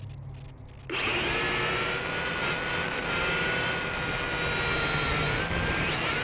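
Small camera drone's electric rotor motors spinning up suddenly about a second in, after a low hum, then a loud, steady high-pitched whine with slight wobbles in pitch as it lifts off and flies. Heard from the drone's own onboard microphone, right beside the motors.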